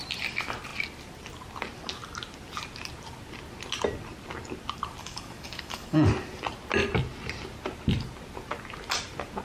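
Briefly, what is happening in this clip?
Close-miked chewing and lip-smacking from a man eating sauced chicken wings off the bone, with soft wet clicks scattered throughout.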